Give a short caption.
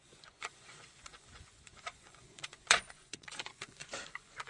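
Hard plastic clicking and rattling as a flat-blade screwdriver presses in the clip teeth and prises apart the halves of a car's plastic steering column cover, with a few sharp snaps as clips let go.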